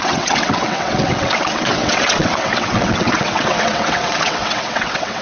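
Water splashing and lapping around a paddled bamboo basket boat (coracle), with many small sharp splashes and wind noise on the microphone, easing a little near the end.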